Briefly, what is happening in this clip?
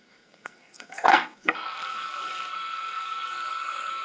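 Grizzly band saw running with a steady hum and hiss as it cuts a notch in a plywood panel, in three stretches that start and stop abruptly. Between them come a few sharp knocks of wood being handled.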